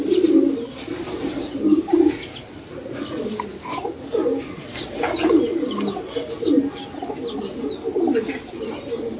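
Doves cooing over and over, with small birds chirping short, high, falling notes.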